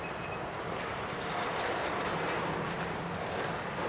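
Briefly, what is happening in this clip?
Covered hopper cars of a long CSX grain train rolling past, with the steady noise of steel wheels on the rails and a few sharp clicks.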